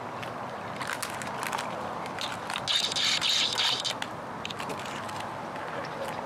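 Plastic packaging crinkling and a small metal tin clicking as a tin survival kit is handled, a run of crackles and clicks that is densest and loudest about three to four seconds in.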